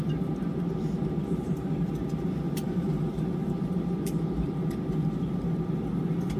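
Airbus A320 cabin noise while taxiing: the jet engines running at idle make a steady hum with a low drone and a faint higher tone. A few faint clicks sound through it.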